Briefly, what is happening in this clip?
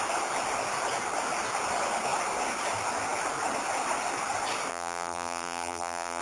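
Water dripping steadily from a rock overhang, many drops falling at once so that they blend into a continuous splashing hiss, with a few single drops standing out.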